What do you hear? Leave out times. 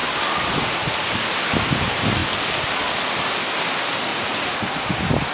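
Heavy rain pouring steadily, a dense even hiss. A few low gusts of wind buffet the microphone now and then.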